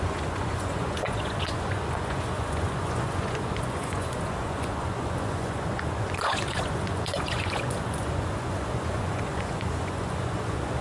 Botanical Garden Jerusalem
Water, Highway in distance, Dog barking in distance.